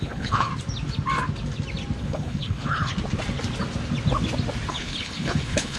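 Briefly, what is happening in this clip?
Chickens clucking now and then, a few short calls, over close-up crunching and chewing of fried chicken wings, with a steady low hum underneath.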